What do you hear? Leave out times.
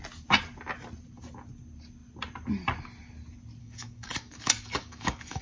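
A deck of tarot cards being shuffled by hand.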